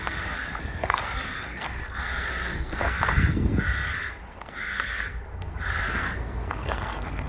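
A crow cawing in a long series of harsh calls, a little more than one a second.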